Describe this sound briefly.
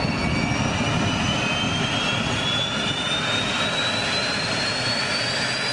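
Small gas turbine engine running.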